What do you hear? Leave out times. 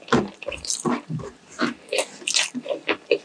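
A person eating sweet and sour chicken with rice close to the microphone: irregular chewing and biting, with many sharp mouth clicks.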